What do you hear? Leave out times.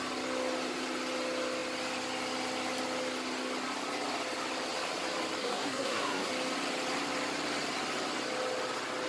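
Engine running steadily in a boat's engine room, a loud, constant drone with a steady hum.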